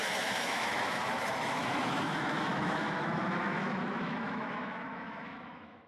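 Cirrus SF50 Vision Jet's single turbofan engine at power on its takeoff run: a loud, steady jet roar with faint shifting whine lines. It dies away near the end.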